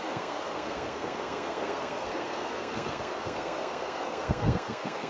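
Steady rushing noise of river water with wind on the microphone, and a few short low thumps about four and a half seconds in.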